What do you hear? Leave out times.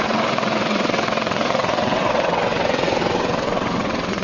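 QH-50 DASH drone helicopter in flight.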